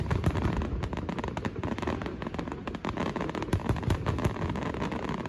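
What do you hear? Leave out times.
Aerial fireworks display: a dense, continuous barrage of sharp pops and crackles from bursting shells.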